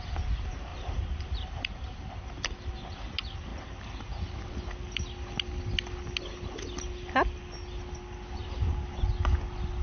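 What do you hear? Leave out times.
A riding pony's hooves thudding unevenly on the sand footing of an arena as it canters, with scattered sharp clicks.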